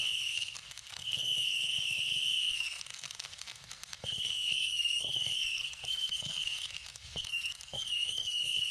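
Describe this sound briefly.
WATT Stereo Whistler 900 firework battery firing its 8 mm whistling shots.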